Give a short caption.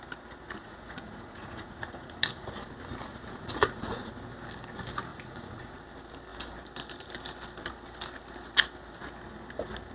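Eating sounds of crispy fried tilapia: many sharp, irregular crunches, bites and chewing, with the fried skin and fins being torn apart by hand.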